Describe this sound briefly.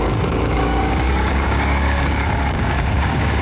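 Two-wheel walking tractor's small engine running steadily and loudly under load as it pulls a plough through the soil, a constant low hum.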